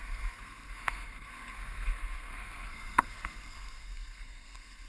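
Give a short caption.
Wind rushing over a helmet-mounted action camera and the rumble of a downhill mountain bike's tyres on a rough dirt track, with a few sharp knocks as the bike jolts over bumps.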